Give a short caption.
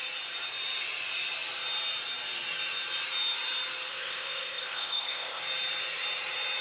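Bed Head Blow Out Freak hot-air volume brush running, its fan blowing steadily with a thin steady whine, while the brush is drawn through hair.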